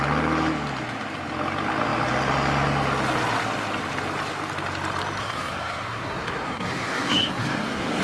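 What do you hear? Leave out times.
Off-road mud buggy's engine revved hard again and again while its wheels spin in thick clay.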